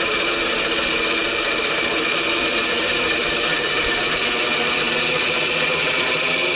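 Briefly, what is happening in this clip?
Quadcopter in flight, its propellers and motors whirring together with a simulated helicopter engine sound played from an onboard MrRCSound V4.1 sound system.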